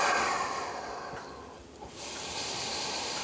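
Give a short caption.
A person breathing slowly and deeply.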